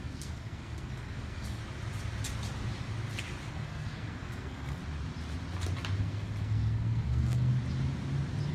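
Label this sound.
vehicle engine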